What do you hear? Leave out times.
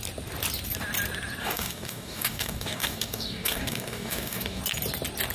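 Irregular light clicks and clinks, some sharper than others, over a faint steady outdoor background.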